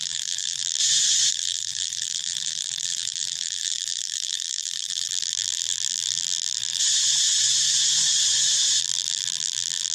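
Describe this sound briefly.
A dense, steady insect chorus, high-pitched and unbroken, over a fainter low wavering hum.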